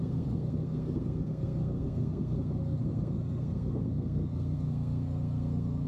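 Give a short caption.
Honda CB500X's parallel-twin engine running under way at a steady cruise.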